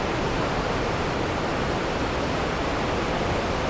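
Steady rushing of the Niagara River's class 6 whitewater rapids, an even, unbroken wall of water noise.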